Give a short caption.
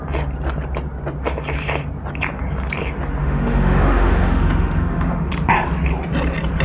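Close-miked chewing and wet mouth sounds of eating instant noodles, with chopsticks and a metal spoon clicking and scraping in a ceramic bowl, over a steady low hum.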